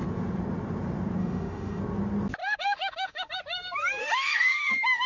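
Steady outdoor background noise that cuts off suddenly about two and a half seconds in. Then comes a fast run of high-pitched shrieking laughs from a girl, with a long rising squeal near the end.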